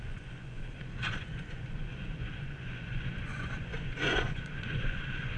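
Snowboard sliding through soft snow: a steady hiss of snow under the board, with wind rushing on the microphone. Two louder swishes of the edge biting into a turn, the first about a second in and the second, the loudest, a little past the middle.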